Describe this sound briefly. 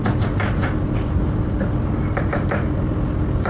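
Kitchen knife chopping shallots on a plastic cutting board: irregular sharp taps, sometimes in quick clusters of two or three, over a steady faint hum.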